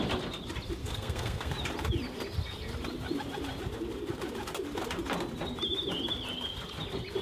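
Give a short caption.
Pigeons cooing over and over in a wire-mesh aviary, low rolling coos.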